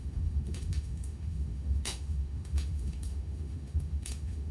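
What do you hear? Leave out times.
Wood fire burning in a cast-iron fireplace grate, crackling faintly with scattered sharp pops over a low steady rumble.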